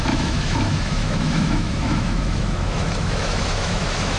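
Steady low rumble of a sportfishing boat's engines, with water washing at the stern and wind buffeting the microphone.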